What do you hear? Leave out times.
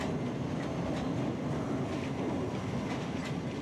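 Thameslink Class 700 electric multiple unit pulling out and running past, a steady rumble of wheels on rail.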